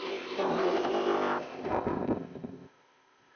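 Electric motor and propeller of an A.R.O. model Fox RC glider whining loudly at close range with a rush of air, the pitch rising about half a second in as the throttle comes up. The sound falls away sharply around one and a half to two and a half seconds in, leaving a faint, distant, steady whine.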